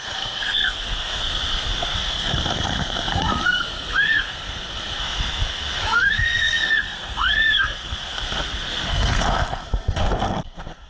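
Water rushing and sloshing through an enclosed water-slide tube under a sliding rider, with several short high yells that rise and fall in pitch. A loud splash comes about nine seconds in as the run ends, then the rushing stops.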